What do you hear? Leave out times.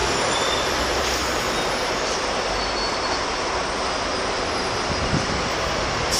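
Steady rush of road traffic heard from a pedestrian footbridge.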